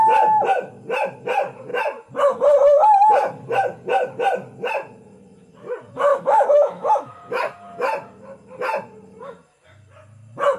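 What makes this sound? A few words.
dog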